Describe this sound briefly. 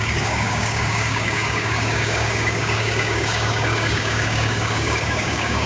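Engine of a gold-mining pit's water pumps running steadily: an even low drone with a faint high whine above it.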